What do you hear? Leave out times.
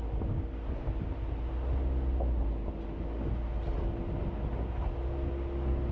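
Jeep engine running steadily at low revs as it crawls up a rocky trail.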